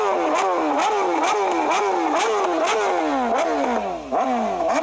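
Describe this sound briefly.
BMW S1000RR inline-four sport-bike engine revved hard in quick repeated throttle blips.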